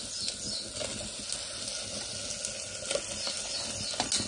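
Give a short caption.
Chicken pieces and masala sizzling in a metal pot over a wood fire as they are stirred in with a metal ladle, with scattered sharp clicks and taps.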